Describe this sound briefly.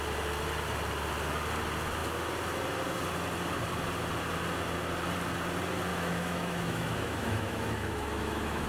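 Kubota M6040 tractor's four-cylinder diesel engine running steadily under working load, its pitch wavering slightly.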